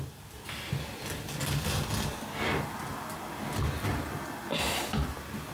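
Spatula cutting and prying into a pan of crunchy set cornflake bars in a glass baking dish: faint crunching and scraping in several short strokes about a second apart.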